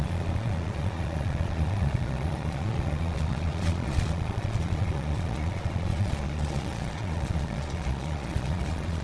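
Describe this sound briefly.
Heavy truck's diesel engine droning steadily with road noise, heard from inside the cab while driving.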